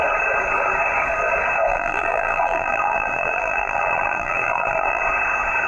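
Yaesu FT-891 HF transceiver receiving single-sideband on the 20-metre band: a steady narrow hiss of band noise with faint, broken fragments of distant voices under it.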